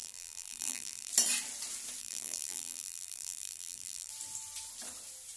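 Gram-flour gatte pieces sizzling steadily as they deep-fry in hot oil in a metal kadhai. A metal ladle clinks against the pan three times in the first second and a half, the loudest about one and a half seconds in.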